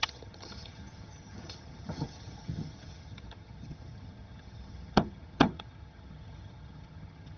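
A few short, sharp clicks and knocks over a faint background: small clicks near the start, two duller thumps around two and two and a half seconds in, and two loud sharp clicks about half a second apart a little past four and a half seconds in.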